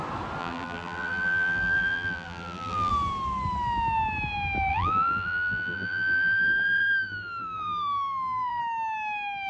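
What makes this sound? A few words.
siren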